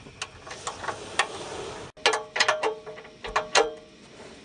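Light metallic clinks as a nut and washers are threaded onto a muffler flange bolt by hand, then a socket ratchet clicking in short strokes, each click with a brief metallic ring, as the exhaust flange bolts are tightened.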